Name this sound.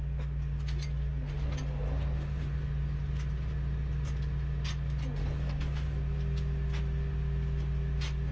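skid steer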